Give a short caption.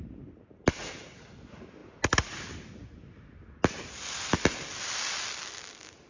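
A 500-gram, 10-shot consumer firework cake (Boom Wow 'Freedom First') firing.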